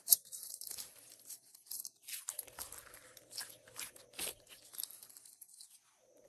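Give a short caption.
Glossy slime being squeezed, stretched and folded by hand, giving irregular sticky clicks and crackles.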